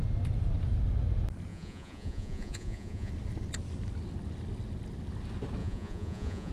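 Wind buffeting the microphone with a heavy low rumble that drops off suddenly about one and a half seconds in, giving way to a steadier, lower rumble of wind and sea. A few sharp clicks come in the middle.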